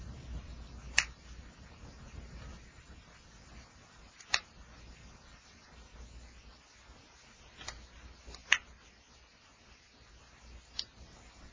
428 north grant ave, fort collins, co 80521
On the evening of October 25, 2011 Fort Collins Colorado experienced a strong fall snowstorm. The heavy wet snow resulted in an almost constanct sounds of snapping tree limbs, falling trees, and mini avalnches of snow falling from the trees.
Fort Collins, CO, USA, 25 October 2011